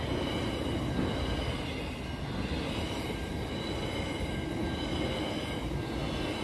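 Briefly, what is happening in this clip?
Freight train wagons rolling steadily past at a level crossing: a continuous rumble of wheels on the rails, with faint high tones running over it.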